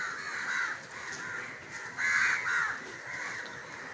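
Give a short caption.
A large flock of crows cawing continuously, many harsh calls overlapping one another.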